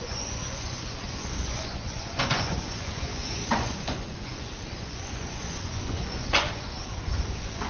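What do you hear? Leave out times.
Electric radio-control cars racing on a carpet track, their motors and gears whining up and down as they accelerate and brake. A handful of sharp knocks are heard as cars hit the track barriers or each other.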